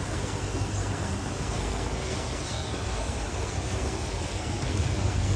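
Steady low outdoor background rumble, with a faint short high chirp about two and a half seconds in.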